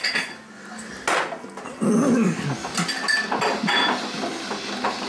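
Kitchen clatter: a series of clinks and knocks of dishes and utensils, one sharp knock about a second in, with a brief low vocal sound just after it.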